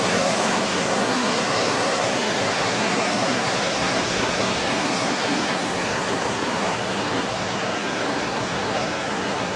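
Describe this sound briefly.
Mountain torrent rushing, a loud steady wash of water noise that holds even throughout.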